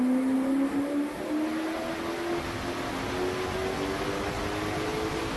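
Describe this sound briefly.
Turbocharged BMW N62B44 4.4-litre V8 at full throttle on a hub dyno, its note rising steadily in pitch as it pulls from about 3,000 to over 6,000 rpm under about 2.3 bar of boost.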